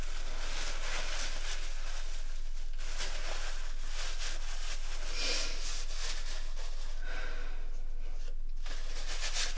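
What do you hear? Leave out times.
A woman crying into a tissue, sniffling and breathing in several short, noisy rushes, over a steady low electrical hum.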